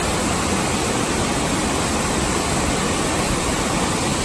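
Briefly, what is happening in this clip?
Waterfall: white water pouring over rocks in a loud, steady, unbroken rush.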